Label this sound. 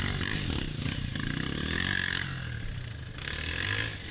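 dirt bike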